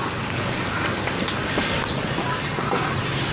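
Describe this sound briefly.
Neem shoots and flowers cooking in a steaming wok over a wood fire: a steady hiss with a few scattered sharp clicks and crackles.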